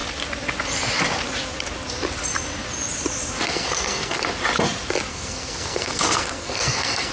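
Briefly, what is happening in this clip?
Clam shells clicking and knocking against a wire grill rack as they are set out one by one over a wood fire.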